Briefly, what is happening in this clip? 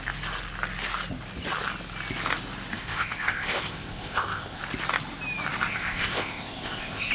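Footsteps crunching along a dirt and gravel bush track.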